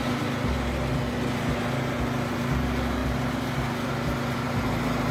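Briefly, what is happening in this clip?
Riding lawn tractor's engine running steadily while the tractor drives along, a constant hum with an uneven low rumble beneath it.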